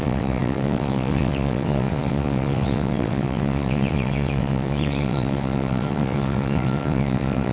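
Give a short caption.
Outdoor background noise.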